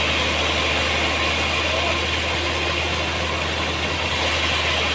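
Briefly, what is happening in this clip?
Large band sawmill running steadily, its blade sawing lengthwise through a big trembesi (rain tree) log.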